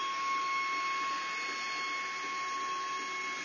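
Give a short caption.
CNC router spindle running at speed while its profiling bit carves a relief pattern into a wood panel. It makes a steady whine with overtones over the hiss of the cut.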